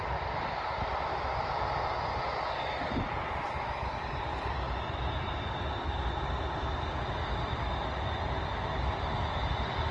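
Jet airliner engines running steadily, a broad rumble with a high whine that comes in about two and a half seconds in; the nearest source is an Emirates Airbus A380 taxiing on its four engines.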